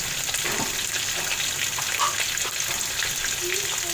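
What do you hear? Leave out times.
Ground onion-tomato gravy frying in butter in a steel kadai: a steady sizzle with fine crackles.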